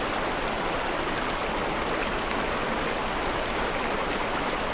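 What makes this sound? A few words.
stream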